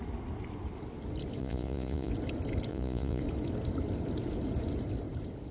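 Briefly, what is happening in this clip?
Steady rushing seaside noise, mostly a low rumble with a little hiss: wind on the microphone and water at the shore.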